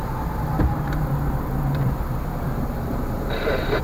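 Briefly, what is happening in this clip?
Car engine idling, heard from inside the cabin as a steady low hum.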